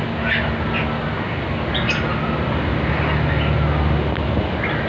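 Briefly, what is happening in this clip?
Lovebirds calling.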